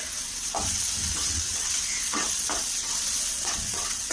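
Wooden spatula stirring and scraping diced vegetables in a nonstick frying pan, in short irregular strokes over a faint steady sizzle as they sauté with spice powder.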